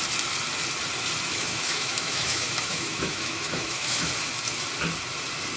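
Grated onion and garlic frying gently in ghee and oil: a steady soft sizzle, with a few light strokes of a silicone spatula stirring. The onion is softening without browning.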